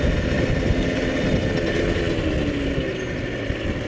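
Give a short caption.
Motorcycle engine heard from the rider's helmet.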